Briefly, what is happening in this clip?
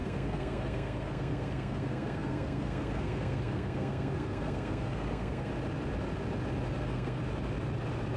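Cabin noise of a Tecnam P2002-JF light aircraft in flight: its Rotax 912 four-cylinder engine and propeller running steadily with a loud, even drone.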